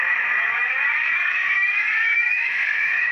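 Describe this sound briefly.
Sound decoder of an HO scale Walthers Proto 2000 GP60 model locomotive playing its diesel engine start-up sound through the model's tiny speaker, so it sounds tinny and buzzy.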